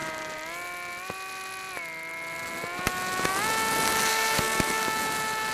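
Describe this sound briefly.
RC flying wing's motor and propeller humming at the onboard camera.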